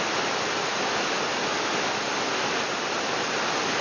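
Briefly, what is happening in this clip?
Spring water pouring from a rock escarpment and splashing down stepped ledges onto stones.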